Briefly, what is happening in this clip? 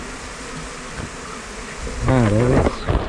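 Honeybees humming steadily from a mass of bees shaken out of their hive onto the ground.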